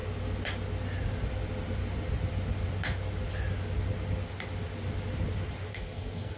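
Four sharp snaps spread over several seconds as pressure flakes pop off the edge of a Florida coral arrowhead under a fine-pointed copper flaker. Behind them runs a steady low drone of hay equipment.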